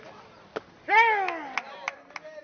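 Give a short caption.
Background voices of young players and spectators chattering and calling out at a youth baseball game.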